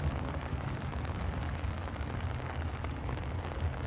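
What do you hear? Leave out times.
Steady roar of the CRJ-900's two rear-mounted General Electric CF34 turbofans at climb power as the jet climbs away after takeoff, heavy in low rumble with a hissing top.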